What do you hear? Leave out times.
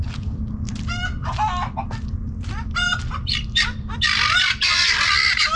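A backyard flock of chickens clucking and calling.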